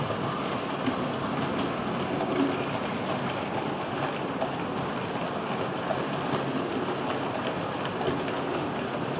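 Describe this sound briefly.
Model goods train of empty flat wagons rolling along the track.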